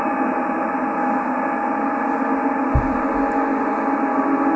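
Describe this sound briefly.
Steady droning hum made of several held tones, confined to a narrow band like a radio's audio.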